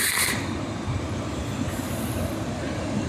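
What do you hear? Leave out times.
Steady, faint wash of ocean surf and wind.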